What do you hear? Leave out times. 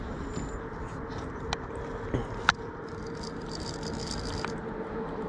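Low steady hum with a few faint clicks.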